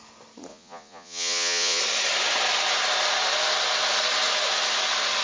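Chopped tomatoes poured into a pot of hot olive oil with onion and garlic, setting off a sudden loud, steady sizzle about a second in.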